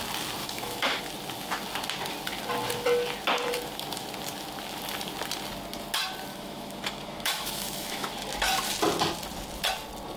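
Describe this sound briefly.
Food frying in a hot pan: a steady sizzle, with a metal utensil knocking and scraping against the pan many times.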